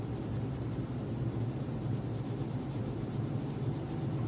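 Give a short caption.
Coloured pencil scratching on paper in steady back-and-forth shading strokes, over a constant low hum.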